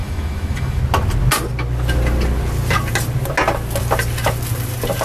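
Spatula knocking and scraping against a stainless steel wok as cooked rice is stirred in with egg, chicken and shrimp: a series of short sharp taps over a low steady hum.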